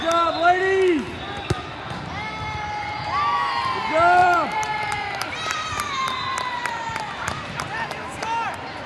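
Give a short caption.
Indoor volleyball play in a large, echoing hall: athletic shoes squeaking on the court floor, the ball being struck, and players and spectators calling out.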